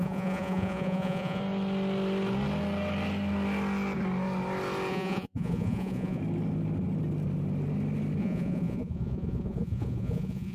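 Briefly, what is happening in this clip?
Toyota KE70 Corolla's engine running hard at steady high revs.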